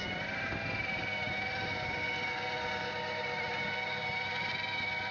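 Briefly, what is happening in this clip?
Tracked tractor's diesel engine running steadily under load while it pulls a Farmtec Agri 400 rotary plough churning through very tough rice-paddy soil. Over it is a steady whine of several high tones.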